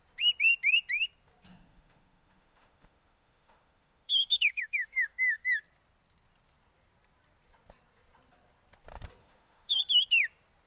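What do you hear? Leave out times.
Male cipoh sirtu (iora) singing in three short bursts of quick, clear whistled notes. The first is about five notes.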